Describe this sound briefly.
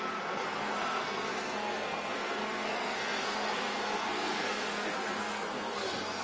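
Heavy diesel feller buncher running steadily, its engine holding a low, even hum.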